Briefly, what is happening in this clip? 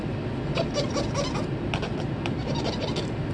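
Light scratchy rubbing and a few small sharp clicks from a cotton swab and gloved fingers working over a circuit board, heard over a steady low hum.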